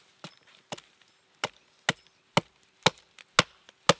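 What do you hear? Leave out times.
Small axe hewing a wooden spoon blank on a stump chopping block.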